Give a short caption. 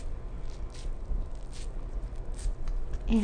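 Thick cotton pad rubbed and dabbed over the camera, right against the microphone: a quick run of soft scratchy rustles.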